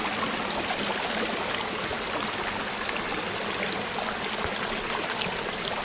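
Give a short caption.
Small mountain stream running over rocks and a low cascade: a steady rush and trickle of water that slowly grows quieter.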